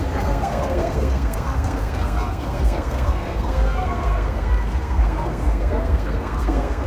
Fridays for Future demonstration is pasing-by, in a rather quiet passage at Haus der Kulturen der Welt.
(Sony PCM D50)